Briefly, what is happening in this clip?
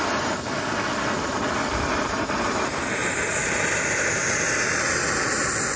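Backpacking gas-canister stove burning with a steady hiss under a metal pot of water.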